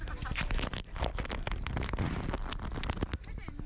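Indistinct chatter of several people, with wind buffeting the microphone in a constant low rumble and scattered clicks and rustles of handling throughout.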